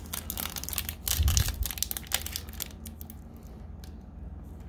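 Foil Pokémon booster pack wrapper being torn open and crinkled by hand, a dense crackle for the first two and a half seconds, then only faint scattered rustles.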